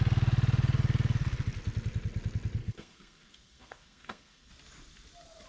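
Honda CRF300L single-cylinder dual-sport motorcycle engine running with a rapid, even beat as the bike rides past, fading as it pulls away and cutting off about two and a half seconds in. A few faint clicks follow.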